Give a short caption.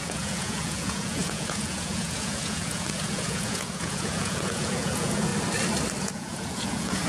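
Steady rain falling on forest leaves, with scattered sharp taps of drops landing close by. A low steady rumble lies underneath.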